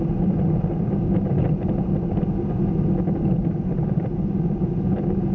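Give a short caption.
Steady engine and tyre noise heard inside a car cruising at about 60 to 70 mph: an even low rumble with no sudden changes.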